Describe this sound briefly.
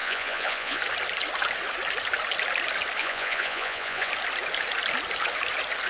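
Aquarium aeration: a continuous stream of air bubbles rising through the tank water and breaking at the surface, a steady fine bubbling with no change.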